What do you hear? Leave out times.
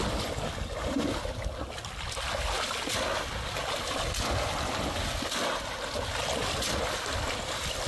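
Shallow floodwater splashing and sloshing as a man wades through a flooded paddy.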